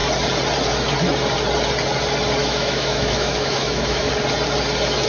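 Steady low hum with an even hiss over it, from ground pork cooking in a skillet over a lit gas burner; no single sound stands out.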